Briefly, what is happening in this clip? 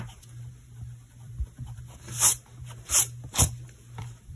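Pencil and eraser working on drawing paper: light taps and soft scratching.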